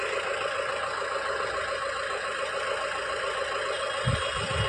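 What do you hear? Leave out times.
Vehicle engine running steadily, heard from inside the cab.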